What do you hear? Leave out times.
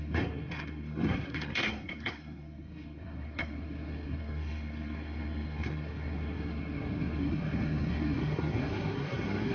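Biogas engine-generator of a Bio Electric manure digester running steadily with a low, even hum, getting louder as the container housing it is entered.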